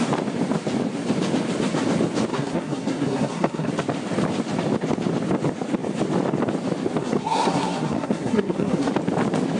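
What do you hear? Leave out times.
GNR(I) V class compound 4-4-0 steam locomotive hauling its train at speed, heard close up from a carriage window.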